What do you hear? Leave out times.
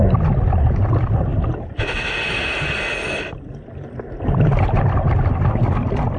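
A scuba diver breathing underwater through a regulator, in a steady cycle.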